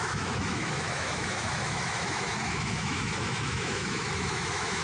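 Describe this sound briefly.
Steady rushing of fast-flowing muddy floodwater.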